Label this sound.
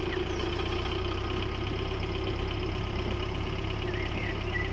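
toy tractor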